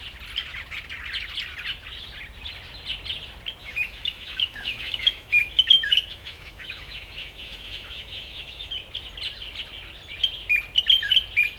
林投村, Huxi Township - Birds singing
Birds singing, In the park, In the woods
Zoom H2n MS +XY
Husi Township, 澎20鄉道, 21 October 2014